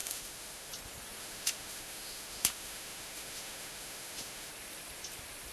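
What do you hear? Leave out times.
A person chewing and smacking while eating sausages.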